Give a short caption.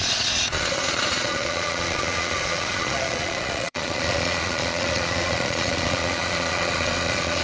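Belt-driven wood lathe running while a gouge cuts into the spinning wood in repeated bursts of shaving noise.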